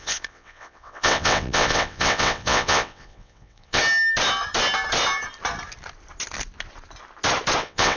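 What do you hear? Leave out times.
Fast strings of pistol shots from an Open-division race gun, a compensated pistol with a red-dot sight, each string several shots long with short pauses between.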